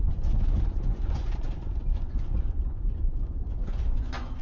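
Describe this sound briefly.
A pickup truck and motorbikes driving slowly over a rutted, muddy dirt road: a steady low rumble with scattered knocks and clatter.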